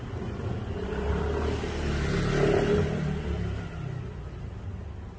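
A motor vehicle passing by with its engine running: the sound builds to its loudest about two and a half seconds in, then fades away.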